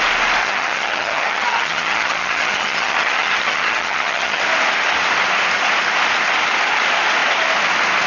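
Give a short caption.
Audience applauding: dense, even clapping that keeps up at a steady level without a break.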